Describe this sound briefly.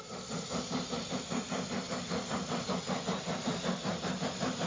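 Ex-Ministry of Defence saddle-tank steam locomotive No 25 working a passenger train.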